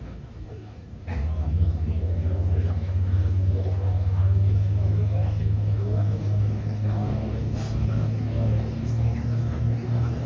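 Boat engine running with a deep, steady drone that suddenly grows much louder about a second in, then holds.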